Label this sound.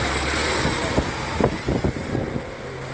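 bus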